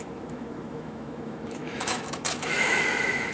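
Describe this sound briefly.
Pennies being handled on a wooden table.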